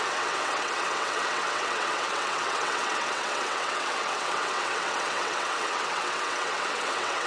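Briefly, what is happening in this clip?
A steady mechanical running noise with a faint whine in it, unchanging throughout, with no beat or single knocks.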